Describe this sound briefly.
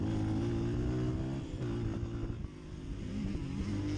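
Dirt bike engine running hard under the rider, its pitch climbing as it revs and dropping back, over and over.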